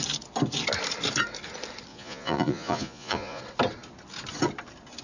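Irregular metal knocks, clinks and scrapes as the Iveco Daily's rusty upper front suspension arm is levered with a bar and worked free of its mounting once its bolts are out.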